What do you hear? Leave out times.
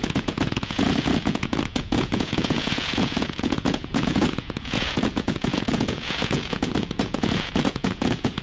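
Firework cakes firing a rapid, dense barrage of loud bangs and crackling, with only brief lulls.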